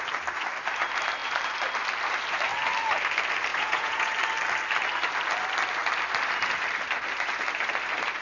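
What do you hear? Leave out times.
Audience applauding steadily.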